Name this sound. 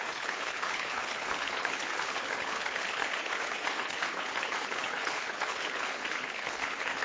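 applause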